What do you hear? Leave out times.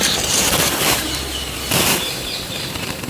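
Wire whisk stirring thick chocolate cake batter in a steel bowl.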